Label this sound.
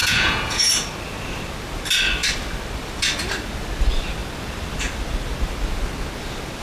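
chair lap bar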